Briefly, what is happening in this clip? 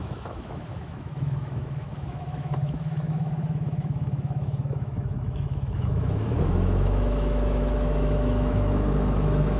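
Evinrude 15 hp outboard motor running a small boat.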